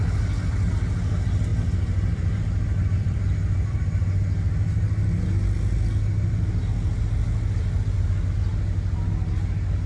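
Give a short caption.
Engines of classic cars and trucks rolling slowly past in a line: a loud, steady low engine rumble.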